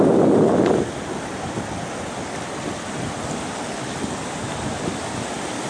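Steady rush of river water running over the rock shelf at the top of Laxapana Falls, louder for about the first second and then an even hiss.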